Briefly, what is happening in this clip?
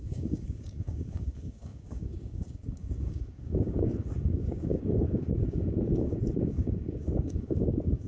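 Wind buffeting the microphone.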